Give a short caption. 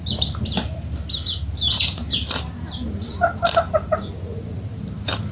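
Snakehead fish being scraped against the curved blade of a floor-mounted boti.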